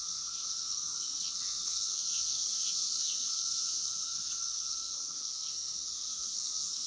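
Chorus of 17-year periodical cicadas: a steady, unbroken high drone, with a lower steady whine under it that fades out about two-thirds of the way through. Scattered short chirps sit on top.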